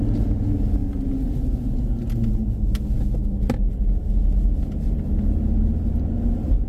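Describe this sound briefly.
Steady rumble of a moving car heard from inside the cabin, engine and tyre noise.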